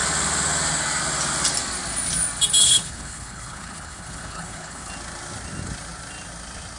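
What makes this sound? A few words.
tractor engine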